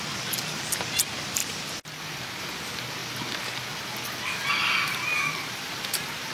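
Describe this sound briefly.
Steady hiss like light rain, with scattered small clicks and a few short falling calls.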